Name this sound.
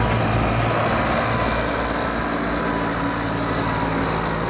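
tractor engine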